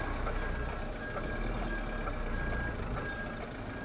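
Truck reversing alarm beeping, one repeating single-tone beep, over the diesel engine of a small DAF LF lorry running as it manoeuvres.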